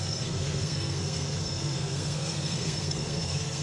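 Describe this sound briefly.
Air Tractor 402B's Pratt & Whitney PT6A turboprop running steadily on the ground, heard from inside the cockpit.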